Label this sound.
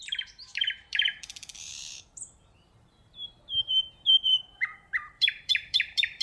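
nightingale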